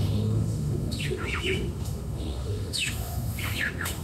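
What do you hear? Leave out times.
Budgerigars chirping: short, sharp calls scattered irregularly.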